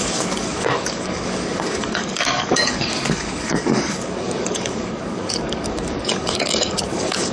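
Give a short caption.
A knife tapping, clicking and scraping against a roasted beef marrow bone as the marrow is worked loose, with scattered sharp clicks.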